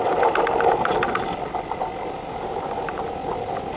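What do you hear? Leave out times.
Onboard sound of a Hurricane 1000 radio-controlled yacht under sail: a continuous mechanical whirring with rapid clicking and ticking as the hull moves through the water.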